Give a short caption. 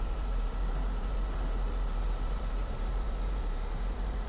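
Railway turntable slowly rotating with a rail vehicle on it: a steady, loud low rumble with a faint steady whine over it and an occasional light click.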